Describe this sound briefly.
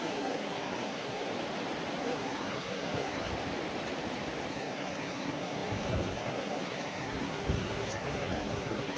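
Steady rush of a shallow mountain stream running over stones.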